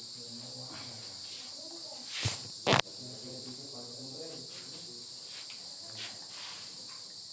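Crickets chirring steadily in the background, with two sharp knocks about half a second apart near the middle, as of the recording phone being handled.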